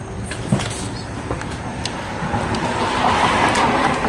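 Highway traffic going by, a rushing noise that grows louder in the second half, with a single short knock about three-quarters of a second in.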